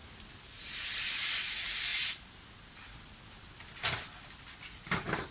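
Pink chalk-tinted salt pouring off a folded sheet of paper into a small glass jar: an even hiss that swells in and runs for about two seconds, then stops. A few faint ticks follow.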